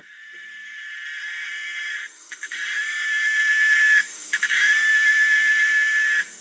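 An insect buzzing in long, drawn-out stretches, high-pitched and fading in at the start, with short breaks about two, four and six seconds in.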